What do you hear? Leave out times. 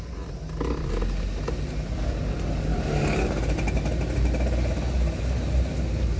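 Steady low road and engine rumble of a Nissan March (Micra) driving in traffic.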